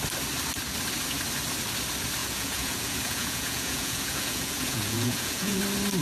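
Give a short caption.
A lighter being struck to set plastic rubbish bags alight.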